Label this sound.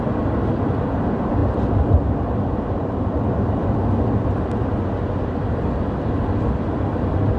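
vehicle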